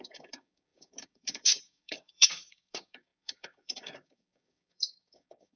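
Irregular metallic clicks and clinks as the stacked steel blades of a Honda HRR216 mower are handled and fitted against the blade holder, with one sharper knock about halfway through.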